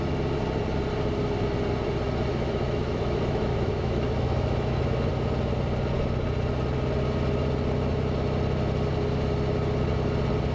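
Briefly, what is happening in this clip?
Harley-Davidson V-twin engine running at a steady cruise, recorded from the moving motorcycle.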